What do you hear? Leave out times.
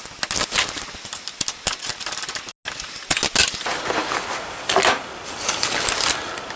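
Workbench handling: a cloth shop rag rubbed and flapped, and scattered clicks and knocks of small engine parts and tools set down on the bench.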